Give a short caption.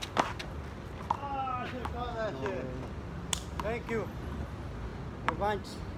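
Handball rally.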